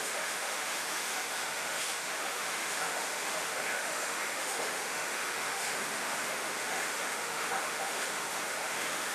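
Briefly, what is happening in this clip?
Steady rain falling on a cruise ship's mostly metal balcony, the drops rattling on the metal: a dense, even hiss with many small ticks.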